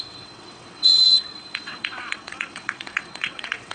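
Referee's whistle: a short toot at the start, then a louder, longer blast about a second in, stopping play. It is followed by a quick, irregular string of short sharp sounds.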